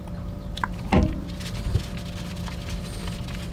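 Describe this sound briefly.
Handling noise from faucet parts and a grease tube worked with gloved hands.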